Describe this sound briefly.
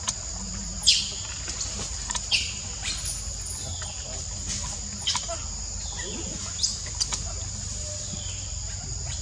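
Steady high-pitched insect drone made of two held tones, with short chirps and calls scattered through it and a few sharp clicks.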